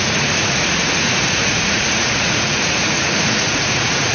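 Heavy tropical downpour: a steady, dense hiss of rain.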